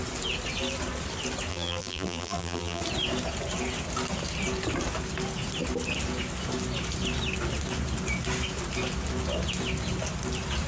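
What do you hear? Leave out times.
Birds chirping outdoors: rapid short high chirps through the first part that grow sparse later, with a few sharp clicks in between.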